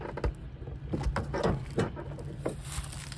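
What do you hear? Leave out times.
Fiberglass hood of a 1987 Chevrolet Monte Carlo SS being unlatched and lifted: a run of sharp clicks and knocks from the hood latch and hinges.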